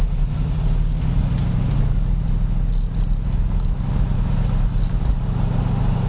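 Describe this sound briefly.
The fuel-injected Chrysler 440 cubic-inch (7.2 L) V8 of a modified 1974 Jensen Interceptor on the move, giving a deep, steady throb. The engine note steps to a new pitch a few times as the load or road speed changes.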